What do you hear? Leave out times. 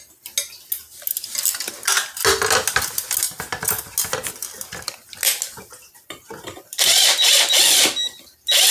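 Cordless drill driving screws into a ceiling fan mounting bracket.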